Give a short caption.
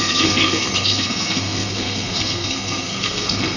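Potato and cauliflower curry simmering in its watery gravy in a frying pan: a steady bubbling hiss with many small pops, growing slowly quieter.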